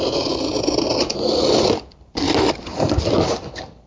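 Packing tape along the seam of a cardboard parcel box being slit open, a continuous scratchy rasp for about two seconds. After a brief pause come shorter scrapes and crackles as the cardboard flaps are pulled apart.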